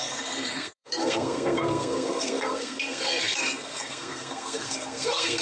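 Metal spoon stirring rice and vegetables in an aluminium pressure cooker, scraping and clinking against the pot in irregular strokes, starting about a second in.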